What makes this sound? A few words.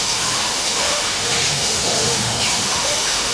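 frying oil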